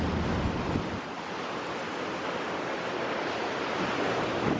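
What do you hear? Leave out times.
Wind blowing hard across the microphone on a moving passenger ferry, over the rush of sea water.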